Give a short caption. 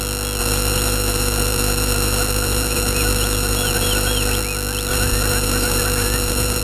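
Steady electrical hum and whine made of many fixed tones at once.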